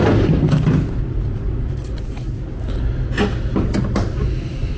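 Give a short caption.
Handling noise: scattered knocks and clunks as plastic containers and gear are moved about.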